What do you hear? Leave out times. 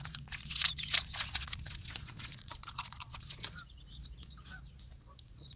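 Plastic snack wrapper crinkling and tearing as it is handled and opened, mixed with crunching bites.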